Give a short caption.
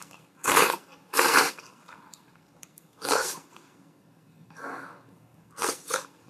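A person slurping spicy ramen noodles at close range.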